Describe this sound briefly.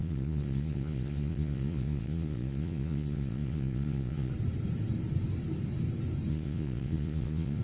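Steady rumble of an airliner's jet engines and rushing air, heard inside the passenger cabin during the climb after take-off.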